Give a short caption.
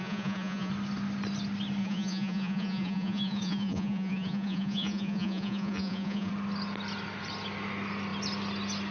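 Case 570ST backhoe loader's diesel engine idling with a steady low hum, birds chirping faintly above it and a few sharp clicks.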